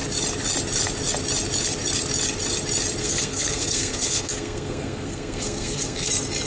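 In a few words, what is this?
whisk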